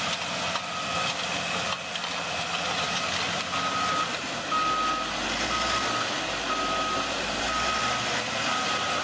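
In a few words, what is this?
backup alarm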